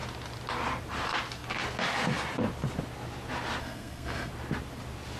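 Hardcover sound book being handled: a soft rustle as it closes, then a series of sharp knocks and taps as the book is turned over and laid down, the loudest three in the middle of the clip.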